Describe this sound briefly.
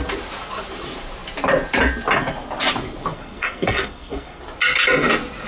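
Irregular metal clinks and knocks of a spanner working the bolt of a cylinder-liner puller on an aluminium engine block, as load is wound onto a stuck liner.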